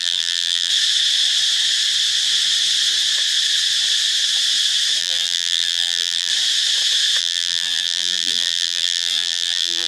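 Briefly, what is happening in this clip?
Dense insect chorus: a steady, high-pitched buzzing drone that does not change.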